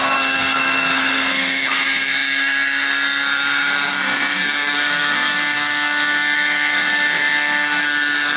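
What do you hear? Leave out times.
Radio-controlled model helicopter's engine and rotor running, a steady high-pitched whine whose pitch creeps up slowly.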